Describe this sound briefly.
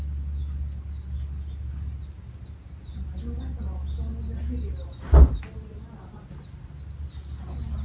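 Small birds chirping in quick, repeated short notes throughout, over a steady low hum.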